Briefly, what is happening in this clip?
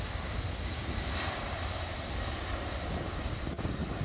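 Boeing 747-400 freighter's four jet engines running with a steady whine over a low rumble.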